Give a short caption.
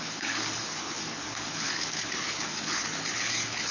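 Coconut milk and brown sugar boiling in a metal wok, bubbling and crackling, with a ladle scraping and clicking against the pan as it is stirred.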